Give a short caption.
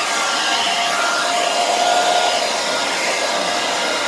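Handheld electric hair dryer blowing steadily, its motor whine wavering slightly in pitch and strength as the nozzle is moved around a wet puppy's coat.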